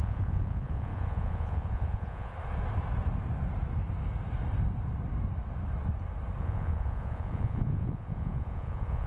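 Train running past on the mainline: a steady, loud rolling rumble that holds through the whole stretch without rising or fading.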